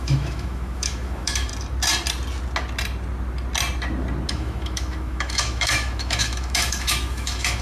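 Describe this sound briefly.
Light, irregular metallic clicks and taps as a 3D printer's metal heated bed, with its mounting screws and springs, is fitted down onto the bed carriage.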